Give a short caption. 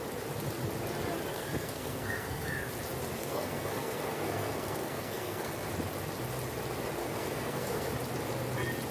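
Heavy rain pouring steadily onto paved ground and puddles: a constant, even hiss of a downpour.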